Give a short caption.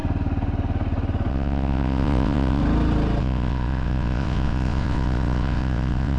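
Minsk X250 motorcycle's single-cylinder engine running on the move, its pitch rising and falling with the throttle in two stretches.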